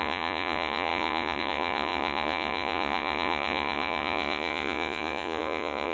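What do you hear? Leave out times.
Boat engine running steadily with an even mechanical chatter that does not change in speed.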